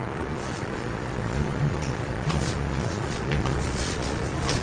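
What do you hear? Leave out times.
Scattered light clicks and rustling as the wiring of a split air conditioner's indoor unit is handled, over a steady low hum.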